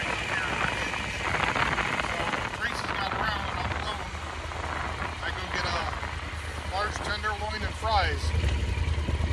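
Yamaha Super Tenere's parallel-twin engine running while the bike is ridden, with wind noise on the phone microphone behind the windshield. The engine gets louder near the end.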